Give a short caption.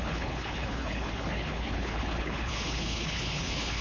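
Steady low rumble of engines and pumps with a noisy hiss over it, as hoses work a large fire.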